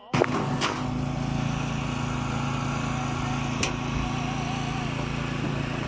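A motor running steadily in a low, even hum, with a few sharp clicks over it.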